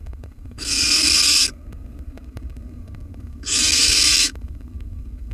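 Barn owl nestlings giving two harsh hissing 'snore' calls, each a little under a second long and about three seconds apart. This hissing snore is the call barn owl chicks use to beg for food.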